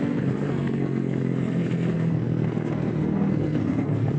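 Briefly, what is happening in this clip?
Motorcycle engine running under way, its pitch drifting up and down as the speed changes, over steady wind and road noise.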